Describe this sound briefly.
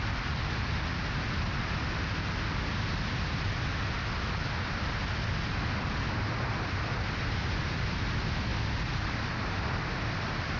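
Steady, loud rush of wind over a camera mounted on the left wing of a Cessna 140A in flight, with the plane's engine and propeller running beneath it as one unbroken noise.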